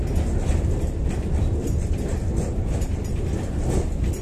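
Kyiv-12.03 tram running at speed, heard from inside the car: a steady low rumble of wheels on rails with a hiss of rolling noise and faint light ticks.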